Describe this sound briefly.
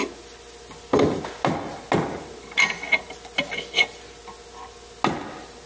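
Irregular sharp metal clanks and knocks, some single and some in short rattling clusters, from a bench vise and 32 mm socket pressing a new sealed bearing into the cast hub of a John Deere 50-inch mower-deck spindle until the snap-ring groove clears.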